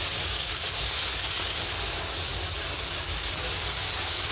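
Fish deep-frying in a large karahi of hot oil: a loud, steady sizzling hiss as the oil froths up around the fish, over a low rumble.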